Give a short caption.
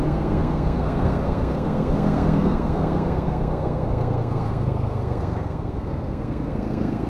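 Honda ADV150 single-cylinder scooter engine running under way, its note rising and falling with the throttle, over road and wind noise.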